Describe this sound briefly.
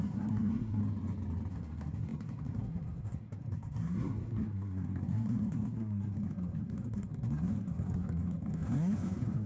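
1971 Dodge Dart drag car's 340 cubic-inch stroker small-block V8 running at idle and revved in several short blips, each rising and falling back.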